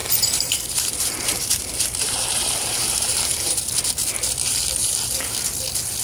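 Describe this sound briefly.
Water jetting from a garden hose and splattering onto grass, a steady hiss with many small irregular ticks.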